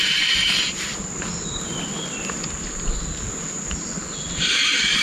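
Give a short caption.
Riverside outdoor ambience.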